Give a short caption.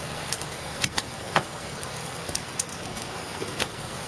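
Engine of a multi-axle all-terrain vehicle on big low-pressure tyres running steadily as it crawls through a bog, under a steady hiss, with several sharp cracks scattered through.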